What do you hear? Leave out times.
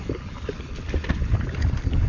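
Transition Patrol carbon mountain bike descending a rough trail: tyres rumbling over dirt and rock while the bike clatters and knocks, with wind noise on the chest-mounted camera.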